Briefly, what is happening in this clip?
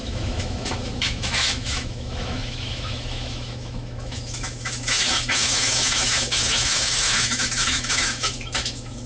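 Whole-house water filter housing being bled after the water is turned back on.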